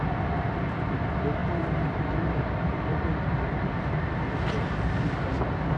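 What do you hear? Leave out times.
Cabin running noise of an E4 series double-decker Shinkansen from the upper deck: a steady rumble and hiss of the train at speed.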